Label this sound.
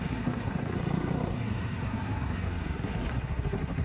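motorcycle engine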